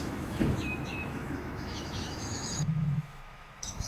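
Small birds chirping: a series of short, high calls and quick glides over a low rumble of wind or handling noise, which drops away briefly near the end.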